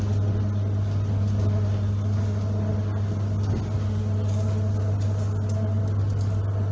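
Inside an ER9P electric multiple unit under way: the steady running noise of the train, a constant low hum over an even rumble.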